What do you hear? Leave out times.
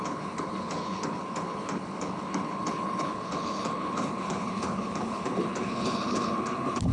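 Vevor 8 kW diesel heater running after being turned up: a steady whine from its combustion blower that creeps slowly upward in pitch.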